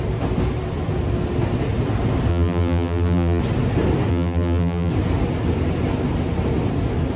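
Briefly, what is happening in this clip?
Inside a running JR 205-series (3100 subseries) electric motor car.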